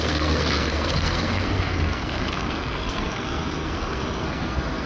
Soundscapes > Urban
car sound 6
Car, tires, passing, studded